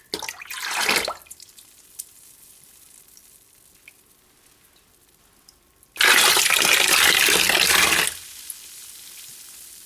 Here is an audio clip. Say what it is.
Sound effects > Natural elements and explosions
Water. Splash. Drip. Drop
Drip, Drop, Splash, Water